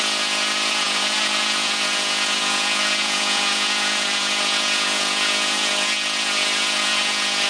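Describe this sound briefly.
Saito FG-20 gasoline model-aircraft engine running on a test stand and swinging a 16x6 propeller.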